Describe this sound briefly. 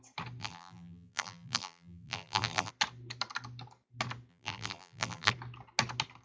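Typing on a computer keyboard: irregular runs of quick key clicks, over a steady low hum.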